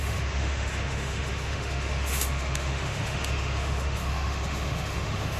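Steady low rumble of the fishing boat's engine running, with a few light clicks from handling the rod and reel.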